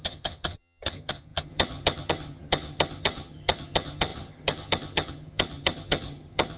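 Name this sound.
hammer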